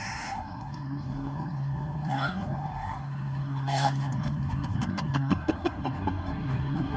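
Chickens clucking and squawking, with two short sharp calls about two and three and a half seconds in and a run of quick clicks after that. A low steady hum grows louder underneath.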